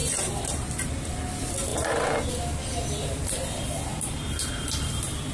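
Scattered light clicks and taps of small painting things being handled, a paintbrush and plastic fabric-paint bottles, with a brief scratchy rustle about two seconds in, over a steady low hum.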